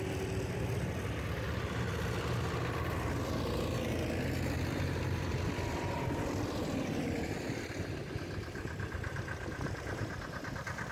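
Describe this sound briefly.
Old farm tractors' engines running as the tractors drive past one after another, each engine swelling as it comes close and fading as it moves off.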